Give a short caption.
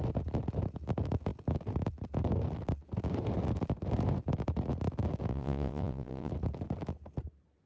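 Electric arc welding on a truck drive shaft.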